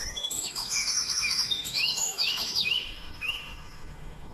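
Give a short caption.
Several songbirds singing at once.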